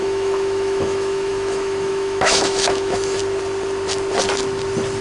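Battery or electric toy train's motor running with a steady hum of one pitch as it pulls its coach, with a few short clicks about halfway through.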